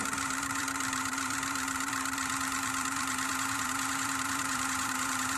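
Injectors of a 2003 Ford F350's 6.0-litre Powerstroke diesel pre-cycling at key-on, engine off: a rapid, even mechanical clatter from all the injectors, with a steady hum beneath it.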